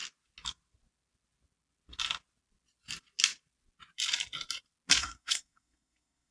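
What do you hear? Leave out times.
Small plastic Lego bricks handled and pressed together.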